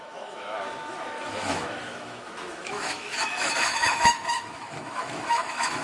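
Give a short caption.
Cordless drill driving a hole saw into a metal panel, the saw teeth grinding and chattering in the cut over the drill motor's whine.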